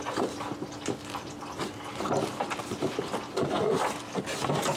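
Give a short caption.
Scattered knocks and clicks of hands and tools handling parts in a car's engine bay, over a faint steady hum.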